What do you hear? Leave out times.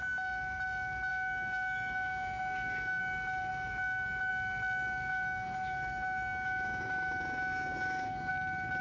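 Railway level-crossing warning alarm sounding steadily.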